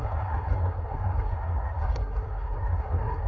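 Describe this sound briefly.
Riding noise picked up by a handlebar-mounted GoPro on a moving bicycle: a steady low rumble of wind and road vibration, with scattered clicks and knocks from bumps in the path.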